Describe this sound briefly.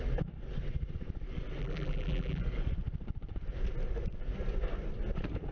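Banger race car's engine running hard, heard from inside its stripped-out shell, with frequent rattles and knocks from the bodywork over the rough dirt track.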